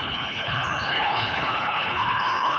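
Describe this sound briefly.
Basketball dribbled on a gym's hardwood floor, with players and spectators calling out in the echoing hall.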